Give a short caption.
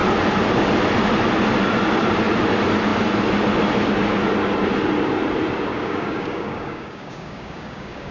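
Freight train wagons rolling past on the track with a loud, steady rush.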